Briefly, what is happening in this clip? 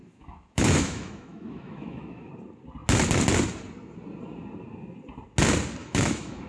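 Aerial fireworks shells bursting.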